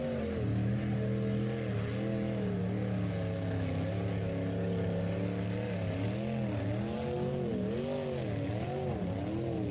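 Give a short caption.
Lifted 1950s Ford pickup's engine revving hard through a mud pit, its pitch swinging up and down again and again, over a steady hiss of spinning tyres flinging mud.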